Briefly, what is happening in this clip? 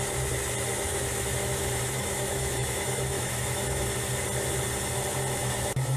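Electric stand mixer running steadily, its flat beater beating a thick butter cake batter in a stainless steel bowl: a steady motor hum with a whirring haze.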